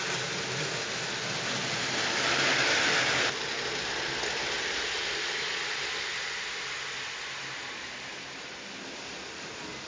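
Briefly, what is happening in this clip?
Custom HO slot-car big rigs pulling trains of trailers along plastic slot track: small electric motors whirring and wheels rolling on the track. The sound swells as the trucks pass close and fades as they move off, with a few abrupt changes.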